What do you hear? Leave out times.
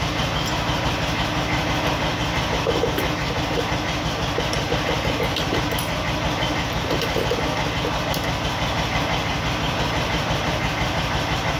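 A steady low mechanical drone, like a motor running nearby, with a few light metallic clinks as steel gearbox shafts and gears are handled.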